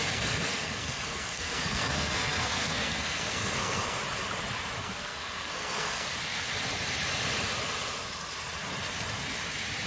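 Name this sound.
ocean waves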